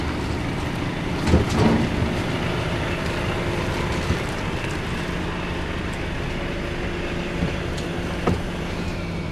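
Mercedes-Benz E-Class sedan running steadily with a low hum, with a few sharp knocks about one and a half seconds in and one more near the end.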